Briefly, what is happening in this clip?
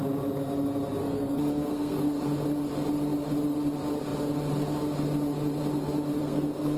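Grumman C-2A Greyhound's two Allison T56 turboprop engines and propellers running steadily at taxi power, heard from inside the cockpit.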